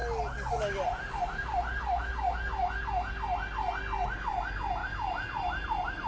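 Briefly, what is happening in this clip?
Siren sounding a fast, steady yelp.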